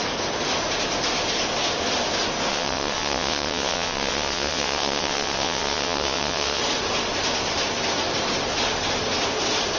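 Rockwool sandwich panel production line running: a loud, steady mechanical din of motors, chain drives and roll-forming rollers with a fine, even rattle.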